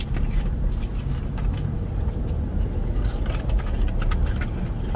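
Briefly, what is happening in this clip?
Plastic forks clicking and scraping in plastic salad bowls, with chewing, as several people eat salad. A low steady rumble runs underneath.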